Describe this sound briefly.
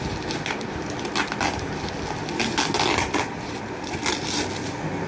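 Plastic parcel wrapping crinkling and crackling as it is handled and cut open with a blade.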